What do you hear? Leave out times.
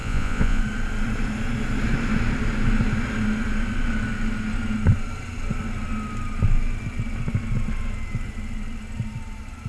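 Kawasaki Ninja 250R's parallel-twin engine running as the motorcycle rides along, heard from a helmet-mounted camera, with wind thumping on the microphone throughout.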